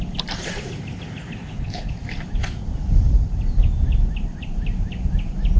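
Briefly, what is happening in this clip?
Low rumble of wind and water on the microphone.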